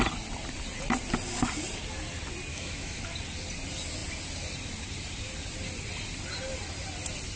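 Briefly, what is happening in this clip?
Woven bamboo fish trap being handled, knocked and shaken over a plastic bucket to tip fish out.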